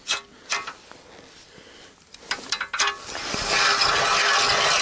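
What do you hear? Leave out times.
A hand ice auger drilling into thick, wet river ice. Scattered scrapes and clicks come first.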